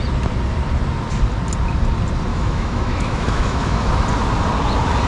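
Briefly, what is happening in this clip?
Steady low rumble of wind and parking-lot traffic, with a few small clicks and rustles as groceries are packed into a motorcycle saddlebag.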